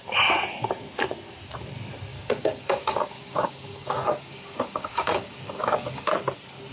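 Hard plastic clicking and knocking as the CVT air filter element is worked out of its plastic housing in the scooter's belt cover. A short scrape comes just after the start, then a dozen or so separate clicks.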